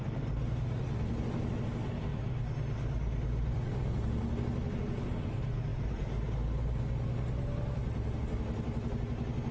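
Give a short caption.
Semi truck's diesel engine and road noise heard from inside the cab while driving, a steady low drone.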